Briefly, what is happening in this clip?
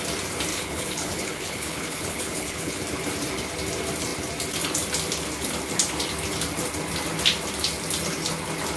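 Bathroom shower running in a steady spray, water splashing over a baby cockatiel held under it, with occasional sharper splashes.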